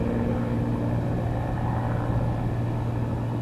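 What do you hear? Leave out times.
Britten-Norman BN-2 Islander's twin propeller engines droning steadily as the aircraft climbs away after takeoff.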